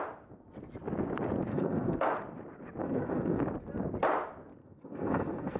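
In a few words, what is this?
gunshot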